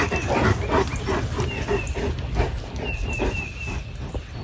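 Cane Corso dogs moving about and panting in soft, quick, even strokes, with no barking. Strings of short high chirps sound in the background from about one and a half seconds in.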